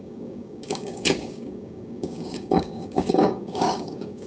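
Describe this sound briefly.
A spatula knocking and scraping against a stainless-steel mixing bowl as raw ground-meat mixture is scooped onto a plate, in scattered sharp clicks and taps.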